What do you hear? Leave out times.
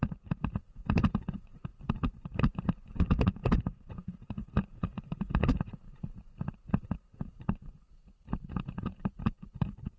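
Action camera jolted down a rough forest dirt trail.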